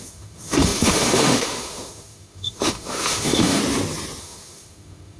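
Handling noises: a sharp knock about half a second in and another about two and a half seconds in, each followed by a short scraping rustle that fades out.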